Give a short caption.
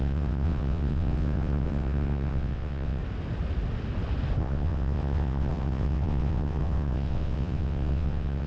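Steady wind buffeting the microphone, a continuous low rumble with no distinct events.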